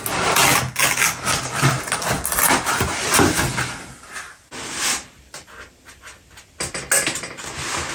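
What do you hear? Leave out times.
Utility knife blade cutting through foam deck matting.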